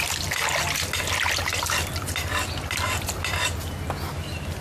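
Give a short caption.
Kitchen handling sounds: a run of sharp clinks and knocks of pots and utensils.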